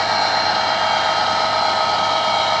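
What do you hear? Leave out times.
OO gauge model of an NIR class 111 diesel locomotive running, its Zimo sound decoder playing the recorded EMD diesel engine sound through the model's small speaker: a steady engine note with a high whine.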